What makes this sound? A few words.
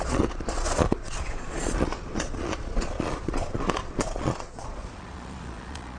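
frost eating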